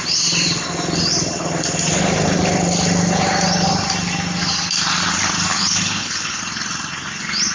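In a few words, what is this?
bird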